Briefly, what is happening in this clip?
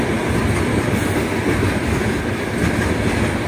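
Open-top gondola wagons of a heavy freight train rolling past on the rails: a steady rumble and clatter of wheels.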